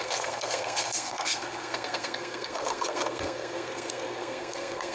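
A small animal scratching and digging inside a wall: irregular runs of quick, sharp scratches and clicks. They are busiest in the first second and a half, come again briefly about three seconds in, and end with a single click near the end.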